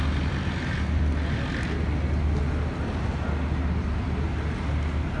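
Busy city waterfront ambience: a steady, loud low rumble of wind and distant engines.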